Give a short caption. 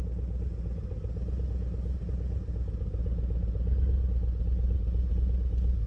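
Large touring motorcycle idling close by, a steady low pulsing engine note.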